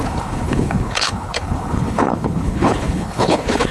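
Footsteps crunching in snow: five or six short crunches, roughly one every half second, over a low steady rumble.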